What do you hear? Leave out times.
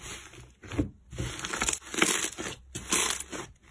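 Hands squeezing and kneading slime and clay-coated squishy toys, giving crackling and crunching sounds in short, uneven bursts, with a hardened clay shell cracking as it is crushed. The sound changes abruptly a few times.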